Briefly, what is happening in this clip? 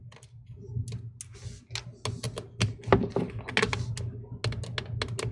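Small Torx T8 screwdriver backing out the hinge screws of a MacBook Air: a steady run of light, irregular clicks and taps of the driver and screws against the metal hinge.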